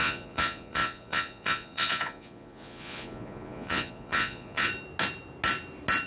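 Hand hammer striking a hot rail spike on a steel anvil, drawing it out thinner: a steady run of ringing blows, about two to three a second, with a pause of nearly two seconds partway through before the hammering resumes.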